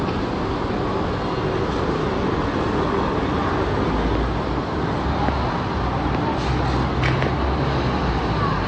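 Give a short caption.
Steady outdoor street noise.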